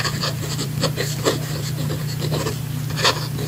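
Pen nib scratching on paper in short, irregular strokes as handwriting is put down, with one louder stroke a little past two and a half seconds in. It is faint, over a steady low hum.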